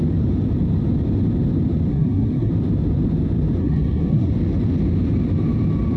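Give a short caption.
Steady low roar of a climbing Airbus A320-family airliner's jet engines and rushing air, heard inside the passenger cabin.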